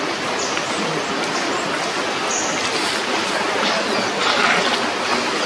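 Outdoor ambience: a steady hiss of background noise with a few faint, short high-pitched chirps.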